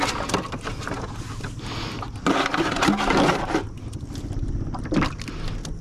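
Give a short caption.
Irregular knocking, scraping and clattering of crab traps and catch being handled aboard a small boat.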